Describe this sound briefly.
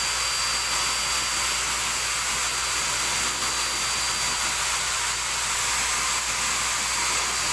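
Pet grooming dryer blowing steadily through its hose onto a wet dog, a loud even rush of air with a thin high whine on top.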